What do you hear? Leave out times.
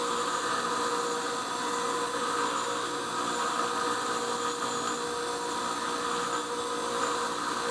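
An 8-inch bench grinder running steadily while its new grinding wheel is dressed: a continuous grinding hiss over the motor's steady tone. The dressing trues a wheel that was running off center.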